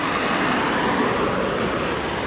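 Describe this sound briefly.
Volvo VM refrigerated box truck driving past on an asphalt highway and pulling away.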